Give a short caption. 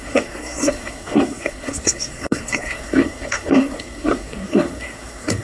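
Close-miked chewing of crunchy white chunks.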